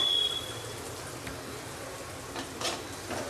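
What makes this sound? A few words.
stirring pan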